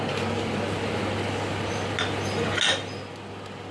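Steel kitchenware clinking as a plate and a stainless-steel mixer-grinder jar are handled, over a steady low hum. The loudest clink comes a little under three seconds in, and the hum cuts off just before the end.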